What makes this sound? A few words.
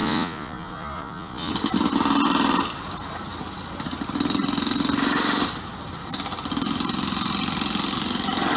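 track machinery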